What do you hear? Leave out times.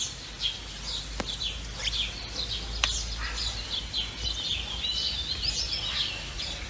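Outdoor ambience with small birds chirping steadily.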